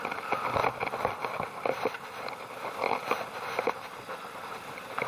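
Bicycle rolling along a paved road: irregular clicks and light rattles of the bike's parts over a steady rushing noise.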